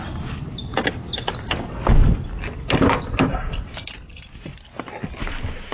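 Keys jingling and several sharp clunks and thumps as the doors of a 2020 Honda City are opened and shut. The loudest comes about two seconds in and two more follow about a second later.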